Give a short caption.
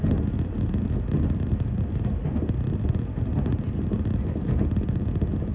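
Running noise of an electric train heard from inside the passenger car: a steady low rumble with frequent knocks of the wheels over rail joints.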